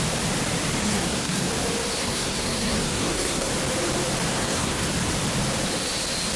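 Loud, steady static-like hiss spread evenly over low and high pitches, with no rhythm or distinct events: the noise of corrupted video-file data played as sound.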